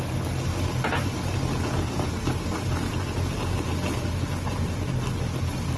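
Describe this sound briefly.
Instant ramen broth boiling in a thin aluminium ramen pot: a steady bubbling patter over a low steady hum, with a few faint sharp clicks.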